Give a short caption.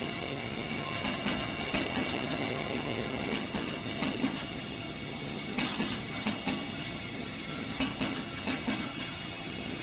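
Long container freight train passing over a rail joint.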